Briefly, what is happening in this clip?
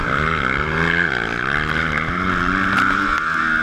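Motocross bike engine heard on board under hard riding, revving up again and again as it climbs through the gears.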